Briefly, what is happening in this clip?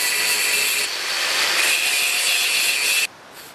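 Rotary wire brush wheel scouring rust off a billhook blade clamped in a vise, with a noisy, uneven scrubbing.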